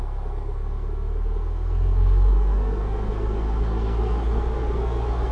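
Cessna 172R's four-cylinder Lycoming engine and propeller running on the ground, heard from inside the cockpit: a steady low drone that swells briefly about two seconds in, then settles.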